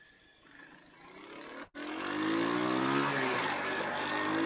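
An engine revving, coming in suddenly about one and a half seconds in and running loud, its pitch dipping and then climbing again.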